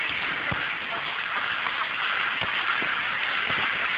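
Steady outdoor hiss on a phone recording of football training, broken by a few dull thumps of a football being kicked, the loudest a little under a second in.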